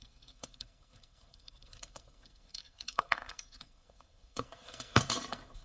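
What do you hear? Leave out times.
Small metal clicks and clinks of a thin steel pick and motorcycle clutch parts being handled on a workbench.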